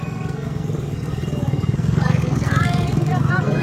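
A loud motor engine running and growing steadily louder, with voices over it in the second half.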